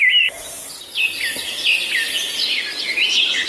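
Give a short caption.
Several songbirds chirping and trilling in overlapping high calls.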